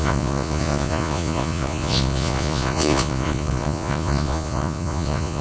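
Chicken hamonado sauce simmering in a pot, with a faint steady patter of small bubbles. A single sharp click comes about three seconds in.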